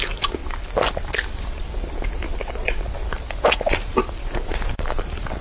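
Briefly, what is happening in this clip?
Close-miked eating of soft cream cake: irregular wet mouth clicks and smacks while chewing, with a metal spoon scooping against a clear plastic container. A low steady hum runs underneath.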